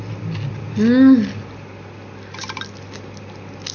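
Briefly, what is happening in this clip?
Close-up eating sounds: a person biting and chewing crisp vegetables and lettuce, with scattered wet crunches and mouth clicks.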